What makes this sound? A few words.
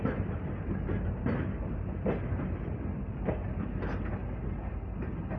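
train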